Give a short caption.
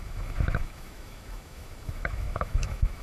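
Wind rumbling on the camera microphone.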